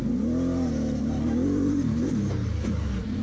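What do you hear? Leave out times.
Kawasaki KFX 700 V-Force quad's V-twin engine running under way, its revs rising and falling with the throttle.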